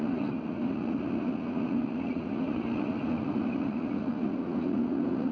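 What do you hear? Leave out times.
CAF NS-07 rubber-tyred metro train running through a tunnel, heard from inside the car: a steady loud rumble of the running gear with traction-motor tones.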